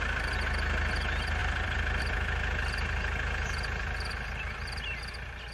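Tractor engine running steadily, fading out near the end.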